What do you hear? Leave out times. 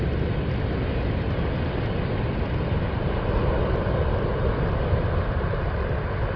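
Ocean surf on a sandy beach.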